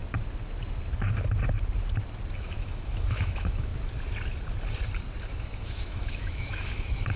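Shallow lake water sloshing and splashing around a floatplane's floats in a series of short splashes, over a steady low rumble.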